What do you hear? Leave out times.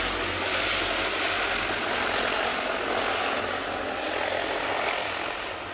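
Transall C-160D's two Rolls-Royce Tyne turboprop engines and propellers running loud as the transport rolls down the runway after landing.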